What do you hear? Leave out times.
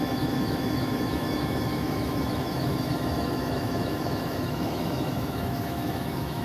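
Helicopter turbine and rotor noise, heard close up as if inside the cabin.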